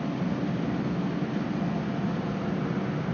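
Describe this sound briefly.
Amtrak passenger cars rolling slowly past at close range as the train pulls into the station: a steady rumble of steel wheels on the rails, with a faint steady hum underneath.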